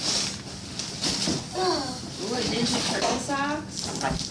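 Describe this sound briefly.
Wrapping paper being ripped and crumpled off a gift box in short crackling bursts, among young children's voices.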